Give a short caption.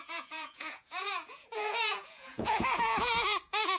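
A toddler laughing hard: repeated fits of high-pitched belly laughter that break off and start again.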